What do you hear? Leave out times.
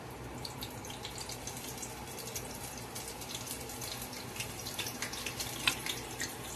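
Onion rings deep-frying in a pot of oil, a faint, steady crackle with many small pops.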